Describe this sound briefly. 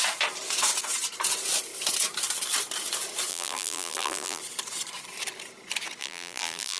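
Thin titanium windscreen sheet rattling and flexing in the hands as it is coiled into a tube, with sharp metallic clicks of its snaps being pressed shut.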